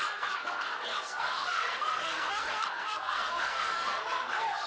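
A man laughing, with other people laughing along around him.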